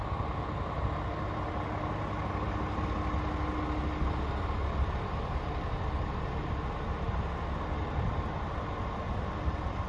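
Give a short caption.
Scania R450 tractor unit's 13-litre Euro 6 straight-six diesel idling steadily.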